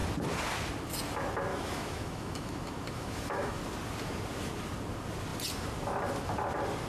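Gloved hand handling a steel line boring bar in a drill press, making scattered light metal clicks and rubbing sounds with the drill's motor off.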